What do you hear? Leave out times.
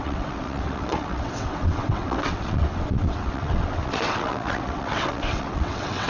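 Cardboard headphone packaging being handled: the box is opened and an inner box slid out, with irregular scrapes, taps and low thumps against a table.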